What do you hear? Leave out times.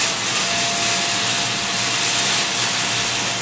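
Stick-welding arc from a 6011 rod run off a TIG welder's torch, crackling and sizzling steadily through a long continuous bead.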